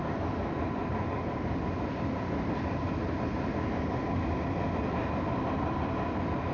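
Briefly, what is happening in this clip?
Passenger train running along the track, heard from inside the carriage: a steady noise of wheels on rails with a faint steady whine.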